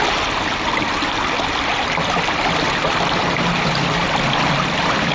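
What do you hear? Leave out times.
Spring-fed forest stream running steadily over stones, with water scooped from it and poured into a plastic canister now and then.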